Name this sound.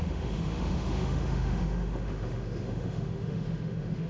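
freight train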